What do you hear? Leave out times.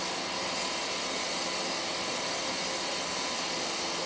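A machine running steadily: a continuous hiss with a steady whine through it, unchanged throughout.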